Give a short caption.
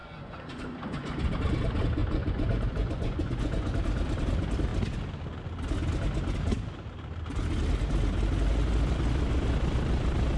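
Wright R-975 nine-cylinder radial engine of a BT-15 trainer starting.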